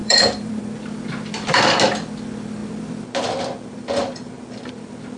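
Steady low electrical hum under about four short, soft knocks and rustles, the loudest near the start and about two seconds in.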